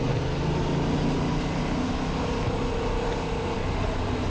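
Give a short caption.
Yamaha MT-07's parallel-twin engine running at low road speed, its pitch rising and falling gently as the throttle is worked. Heavy wind noise on the microphone underneath.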